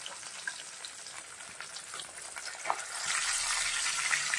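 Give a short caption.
Pieces of fish frying in hot oil in a kadai.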